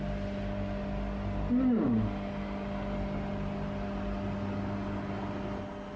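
Steady hum of a small electric motor in a kitchen appliance, with one short falling vocal 'mm' about one and a half seconds in.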